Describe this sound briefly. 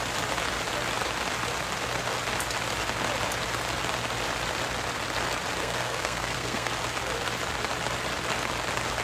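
A steady, even hiss of outdoor noise.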